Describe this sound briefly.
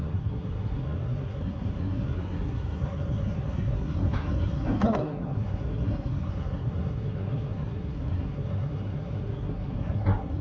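Hitachi Zaxis 180LC crawler excavator's diesel engine running steadily, with sharp metallic clanks now and then.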